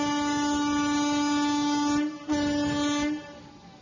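Electric freight locomotive's horn sounding a long blast that breaks off about two seconds in, then a short second blast ending just after three seconds. After the horn stops, the approaching train's rumble is left.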